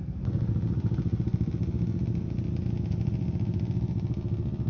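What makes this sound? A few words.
motorcycle engine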